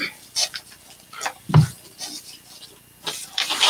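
Rustling and scraping of a deco-mesh and ribbon wreath being handled as a chenille-stem tie is twisted tight on its frame, in short scattered scratches. There is one short low thump a little under two seconds in, and a busier rustle near the end as the wreath is lifted.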